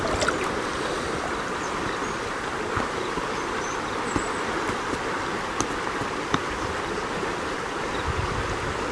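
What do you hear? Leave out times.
River current running past in a steady rush of water, with a few faint, short clicks scattered through it.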